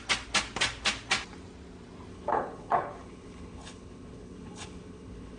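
A red plastic colander of cooked rice vermicelli is shaken and knocked over a steel sink to drain, giving a quick run of knocks, about four a second, that stops about one and a half seconds in. Two short, louder clatters follow a little later.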